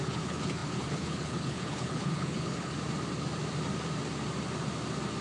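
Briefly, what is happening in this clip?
Steady engine and tyre noise heard inside the cab of a 2007 Dodge four-wheel-drive truck driving on snow-covered roads.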